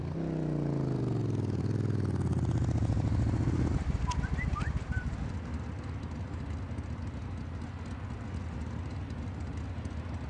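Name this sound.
motorcycle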